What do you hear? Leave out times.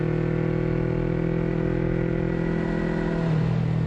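Yamaha YZF-R3's 321 cc parallel-twin engine through an Akrapovic full-system exhaust, riding at road speed. The engine note rises with throttle and drops suddenly in steps at gear changes, many times over.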